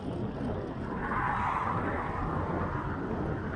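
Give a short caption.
Wind noise on a handlebar-mounted camera's microphone while cycling.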